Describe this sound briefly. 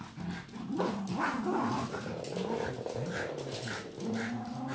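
Jack Russell terriers growling and barking as they play tug-of-war with a fabric toy, a continuous rough racket with no pauses.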